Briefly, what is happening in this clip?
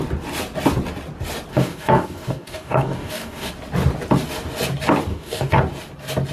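A goat gnawing and scraping with its mouth at a fixture on a wooden stall wall.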